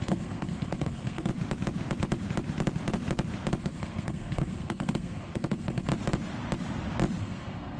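Aerial fireworks launching and bursting in quick succession, several sharp bangs a second over a steady rumble. The bangs stop with a last loud one about a second before the end.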